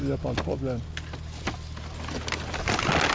Espace culturel Assens, Apfelernte - Assens, Espace culturel, Apfelernte
Espace culturel Assens, Apfelernte an sehr sehr altem Baum
Assens, Switzerland, 2 October 2011, ~14:00